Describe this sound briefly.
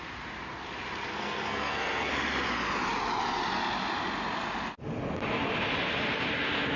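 Road traffic on a street.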